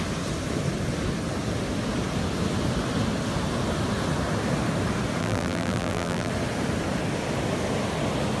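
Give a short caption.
Pacific surf breaking and washing up a sandy beach: a steady rushing hiss of waves and foam.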